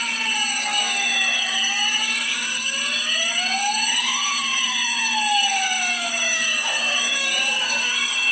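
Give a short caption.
An aerosol smoke-tester can hisses in short sprays into an explosion-proof smoke detector.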